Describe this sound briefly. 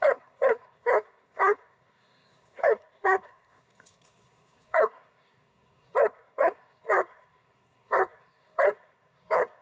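German shepherd barking close by: loud, sharp single barks in quick groups of two to four, with pauses between, about eighteen barks in all.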